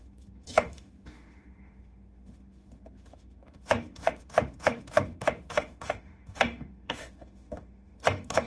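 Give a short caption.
Chef's knife chopping shallots on a wooden cutting board.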